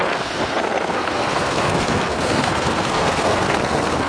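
Stampe SV4B biplane in flight: its de Havilland Gipsy Major four-cylinder inline engine and propeller running steadily, heard from the open cockpit under heavy wind rush on the microphone.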